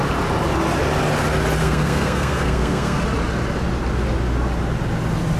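City street traffic: the steady low hum of motor vehicle engines, with tyre and engine noise swelling as a vehicle passes about one and a half seconds in.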